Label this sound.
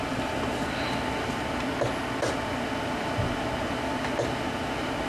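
switch click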